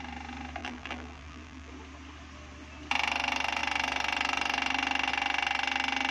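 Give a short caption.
A steady low hum with a few light clicks and knocks as an electric stand fan's motor housing and knob are handled.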